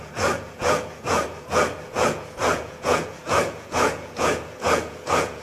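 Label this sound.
breath chant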